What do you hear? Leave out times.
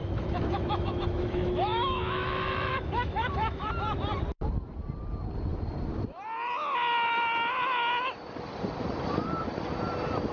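Wind rush and rumble of a Test Track ride vehicle running at speed on the outdoor high-speed loop.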